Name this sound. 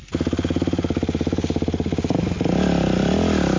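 dirt bike engine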